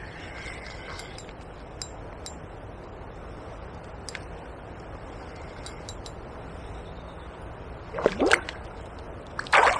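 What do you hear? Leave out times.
A hooked chub splashing at the surface as it is played in close.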